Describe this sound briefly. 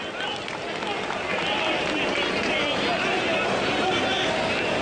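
Football stadium crowd, many voices singing and shouting together.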